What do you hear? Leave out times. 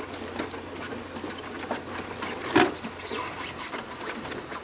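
Low steady hum of a game-drive vehicle moving slowly.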